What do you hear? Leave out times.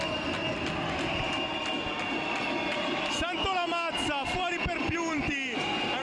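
Indoor basketball game sound: steady crowd noise and voices in the gym, with sneakers squeaking on the hardwood floor in quick bursts and the ball bouncing.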